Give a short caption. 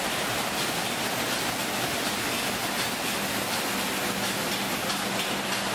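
Automatic spray-painting line running: a steady hiss of air spray guns and machinery, with a constant low hum and faint ticking.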